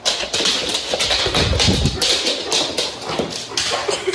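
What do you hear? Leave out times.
Dog claws clicking quickly and irregularly on a hardwood floor as two dogs, one a Bernese mountain dog, trot and run about.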